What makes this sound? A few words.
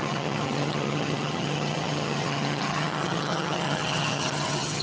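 vehicle traffic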